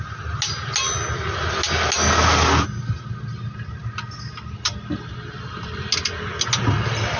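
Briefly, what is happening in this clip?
Scattered sharp metallic clicks and clinks of hand tools on the cylinder head of a Mitsubishi L300 diesel engine as the head bolts are tightened to final torque with a torque wrench.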